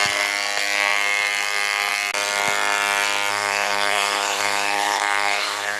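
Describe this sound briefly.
An industrial thickness planer runs with a steady machine whine while its cutterhead planes a wide panel of reclaimed pallet wood, a loud rough cutting noise.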